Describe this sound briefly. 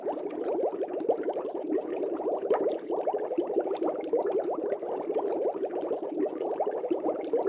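Air bubbles rising steadily through aquarium water, a dense, even bubbling made of many small pops.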